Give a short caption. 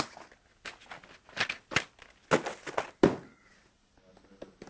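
Irregular run of short rustles and knocks as clothes and a box are handled and moved about on a bed.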